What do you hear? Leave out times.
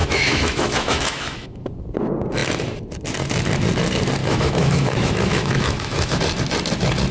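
Knife sawing back and forth through the crisp, crackly crust of a freshly baked loaf on a wooden board: rapid crunching and scraping strokes, in three runs with two short pauses.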